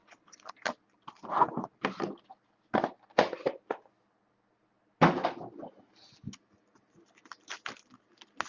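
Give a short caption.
Plastic and foil trading-card packaging handled and peeled open: irregular bursts of crinkling and crackling with a few knocks, as a box is opened and a foil pack is unwrapped.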